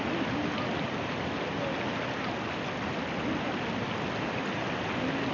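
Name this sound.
stream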